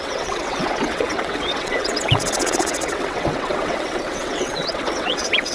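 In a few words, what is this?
stream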